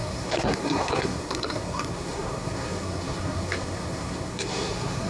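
A sharp knock about half a second in, then a quick string of light clicks and rattles, with a few faint ticks later: a metal lid being worked loose and lifted off a glass olive jar.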